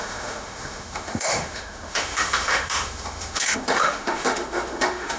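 Metal clicks and clinks of a wrench undoing the half-inch SAE nuts that hold the engine to the twin rails of a Scott Bonnar model 45 mower: one sharp click about one and a half seconds in, then a run of lighter irregular clicks and rattles.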